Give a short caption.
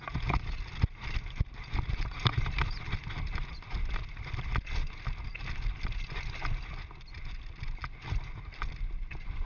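Downhill mountain bike ridden fast over a rough, rocky dirt trail: a steady low rumble with a rapid, irregular clatter of knocks and rattles from the bike over the rough ground.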